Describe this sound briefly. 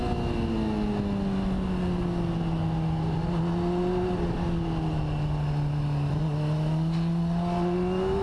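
Motorcycle engine running under changing throttle on a winding road, its pitch rising and falling through the bends.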